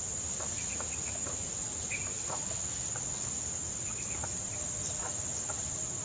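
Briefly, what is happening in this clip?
A steady, high-pitched insect chorus drones on, with faint scattered ticks and a few short chirps over it.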